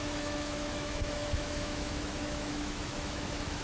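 Conquest 515 CNC router running, a steady rushing noise with a steady hum that fades out about two and a half seconds in, as the head moves over to begin cutting out parts. One small tap just over a second in.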